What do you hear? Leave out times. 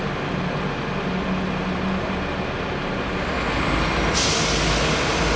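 Diesel train running at the station.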